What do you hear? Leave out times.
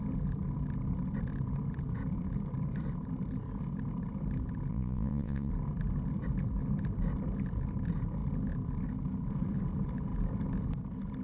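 Steady low rumble of wind and road vibration on a camera mounted on a riding road bike's handlebars, with a few sharp clicks.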